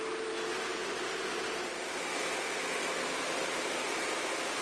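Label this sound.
passenger train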